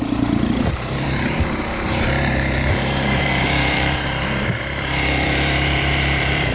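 Kawasaki KX250F's single-cylinder four-stroke engine running at a steady speed with the bike down in the dirt after a crash, cutting off suddenly near the end.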